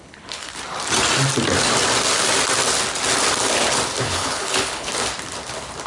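Clear plastic packaging bag crinkling and rustling as a suction-cup shower caddy is pulled out of it, starting about half a second in with several louder crackles.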